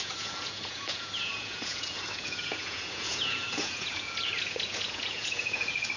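Birds calling: a series of falling whistled phrases that speeds into a fast trill near the end, with short repeated lower notes. A few sharp clicks sound in between, the loudest about a second in.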